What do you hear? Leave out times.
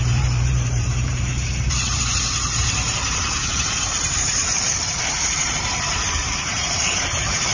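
WPL C24 RC mini pickup truck driving over dry leaf litter: a steady whir from its electric motor and gears, with the tyres rolling through the leaves.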